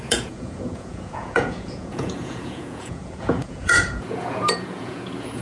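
Stainless steel kitchen tongs clicking against a glass baking dish while turning chicken strips in flour: about five separate light clinks, the loudest a little after three and a half seconds in.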